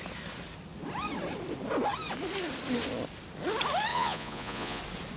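The zip on the door of an insulated pop-up tent being pulled open in two strokes. Each stroke gives a buzz that rises and then falls in pitch as the pull speeds up and slows down.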